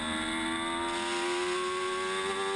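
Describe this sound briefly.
Sport motorcycle engine heard from on board at speed.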